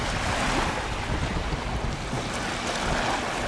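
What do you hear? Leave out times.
Steady wind buffeting the microphone, mixed with small waves lapping on a lakeshore.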